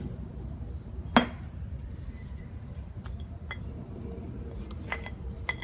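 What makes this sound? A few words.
stone abrading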